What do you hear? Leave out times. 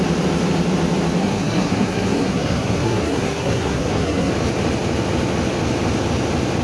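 Steady, loud drone of running ship's engine-room machinery.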